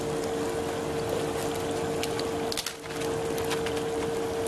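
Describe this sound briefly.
Diced onion and garlic cooking in oil in a small saucepan: a steady sizzle with scattered small crackles, over a steady hum.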